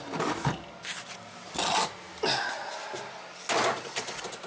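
Several short rubbing and scraping noises, as things are handled close to the microphone. The loudest scrape comes about three and a half seconds in.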